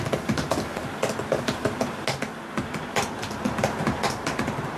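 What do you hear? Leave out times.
Rapid, irregular keystrokes on a laptop keyboard as a text is typed.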